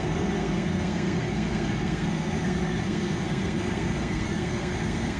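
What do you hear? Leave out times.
HTPB-bound ammonium perchlorate composite rocket propellant burning in a plastic cup: a steady, unbroken rushing noise from the flame.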